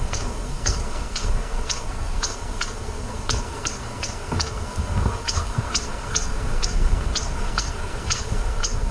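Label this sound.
clicking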